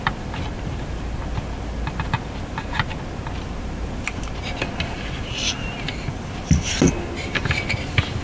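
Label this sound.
soldering tools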